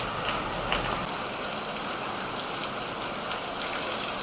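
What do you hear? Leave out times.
Heavy rain pouring onto pavement and parked cars: a steady hiss of dense pattering drops, with a low rumble that comes and goes.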